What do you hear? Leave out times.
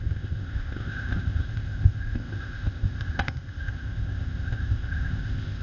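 Racing ATV engine running hard, with the throttle rising and falling and a few brief let-offs. The machine rattles and scrapes over rough off-road trail.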